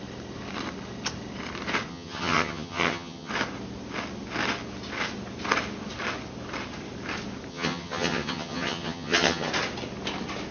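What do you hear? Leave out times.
A person chewing a mouthful of crunchy Cinnamon Toast Crunch cereal.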